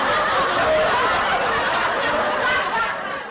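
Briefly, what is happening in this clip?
Canned laughter.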